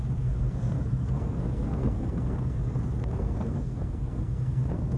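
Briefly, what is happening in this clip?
Wind buffeting the action camera's microphone on open water: a loud, steady low rumble.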